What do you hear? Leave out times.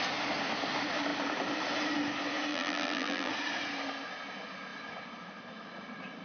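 JR Freight EF510 electric locomotive hauling a container freight train through a station without stopping.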